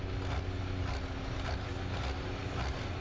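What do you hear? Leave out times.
John Deere 4440 tractor's six-cylinder diesel engine running steadily with a deep hum.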